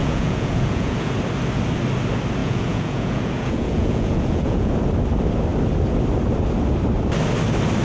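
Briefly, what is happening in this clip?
Storm wind and heavy rain making a steady, loud rushing noise, with wind buffeting the microphone.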